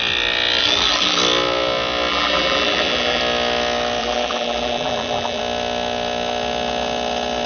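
Breville Barista Express's vibratory pump humming steadily while pulling a double shot of espresso. It grows louder with a brief hiss about a second in.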